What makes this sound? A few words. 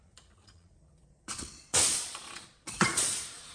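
rivet gun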